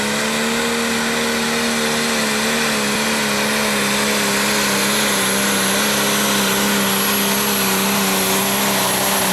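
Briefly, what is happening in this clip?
John Deere Pro Stock pulling tractor's turbocharged diesel engine at full power, hauling the sled.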